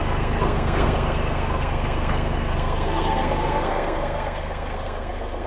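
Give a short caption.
Kioti CK2610 compact tractor's three-cylinder diesel engine idling steadily.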